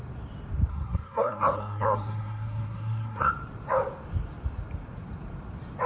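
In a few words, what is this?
dog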